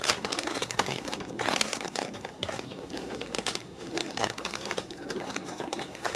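Plastic Cheetos Puffs bag crinkling as hands twist and fold it, a steady run of sharp crackles that gets louder in short spells.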